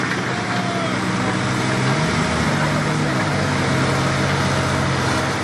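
John Deere 260 skid steer's diesel engine running under load. Its pitch climbs a little over one and a half seconds in, then settles into a steady note.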